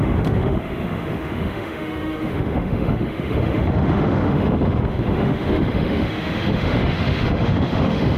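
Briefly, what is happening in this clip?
Jet engines of an Airbus A321neo airliner on final approach, a steady whine over an uneven low rumble.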